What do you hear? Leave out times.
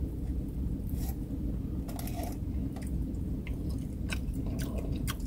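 A person chewing and crunching fried chicken close to the microphone, with many small crackly crunches over a steady low rumble.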